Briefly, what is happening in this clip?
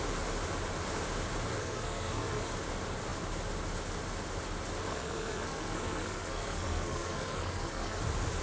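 Heavy rain on a car's roof and windshield heard from inside the car, a steady rushing hiss, with a low hum of the car underneath.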